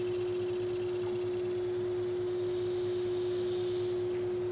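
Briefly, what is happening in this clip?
A steady, unbroken, single-pitched tone.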